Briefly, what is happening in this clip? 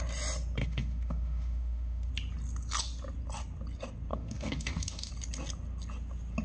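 A person chewing and biting close to the microphone, eating dry chicken curry with rice by hand: irregular short wet clicks and crunches. A steady low hum runs underneath.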